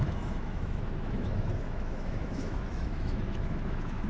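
Steady low rumble of a small fishing boat moving slowly: outboard motor running, mixed with wind and water noise.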